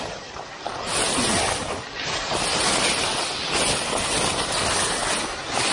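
Dense sasa bamboo grass rustling and scraping against a hiker as he pushes through it, a noisy rush that swells and fades every second or so.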